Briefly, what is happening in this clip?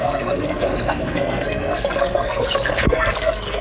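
Steady running-water noise, with a few sharp knocks.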